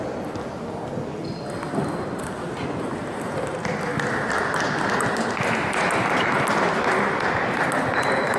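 Table tennis hall ambience between points: scattered, irregular clicks of table tennis balls striking tables and bats at the surrounding tables, over a steady murmur of voices in the hall that grows louder about halfway through.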